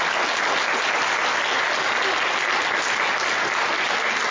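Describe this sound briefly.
Audience applauding.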